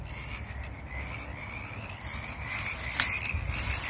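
Frogs calling in a steady, high-pitched, pulsing night chorus, with a low rumble and a few light knocks from the camera being handled.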